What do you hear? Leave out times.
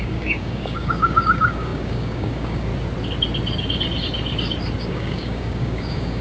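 Birds calling over a faint, quiet background: a few short high notes, a quick run of lower notes, a trill.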